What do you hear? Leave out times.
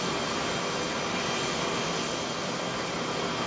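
Tupolev Tu-154 airliner's three rear-mounted jet engines heard from the ground as the plane flies past: a steady rushing jet noise with faint whining tones in it.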